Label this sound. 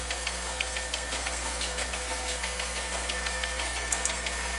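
hum and crackle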